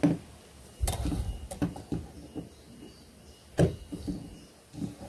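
Sharp clicks and knocks as a small die-cast toy car and a cordless drill are handled and the drill bit is set on the rivet in the car's metal base, with two loud clicks, one just after the start and one a little before four seconds in.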